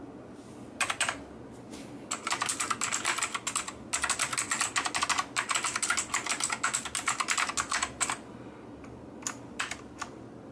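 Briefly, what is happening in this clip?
Keys being pressed on a NOX NX-K1 mechanical keyboard: a few scattered clicks.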